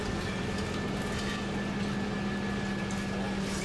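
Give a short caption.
Cabin of a NABI 40-LFW low-floor transit bus under way, its Detroit Diesel Series 50 diesel engine and drivetrain giving a steady low drone. A faint high steady whine sits above the drone.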